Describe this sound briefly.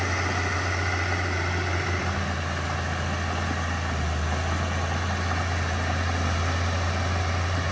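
Diesel engine of a Mitsubishi BD2F bulldozer running steadily, a constant low engine note with no changes in speed.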